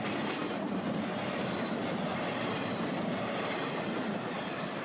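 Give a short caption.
Double-stack container freight cars of a Florida East Coast Railway train rolling past, wheels clattering steadily over the rail.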